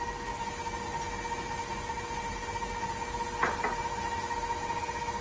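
Electric stand mixer running at a steady speed with an even whine, its paddle beating eggs into creamed butter and sugar for cookie dough. Two light clicks come about two-thirds of the way through, and right at the end the motor is switched off and its whine falls away.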